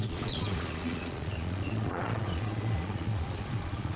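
Insects chirping outdoors in short repeated trills, about one every second or two, over a steady low hum, with a brief bump about two seconds in.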